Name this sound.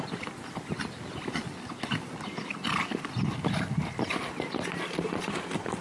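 horse hooves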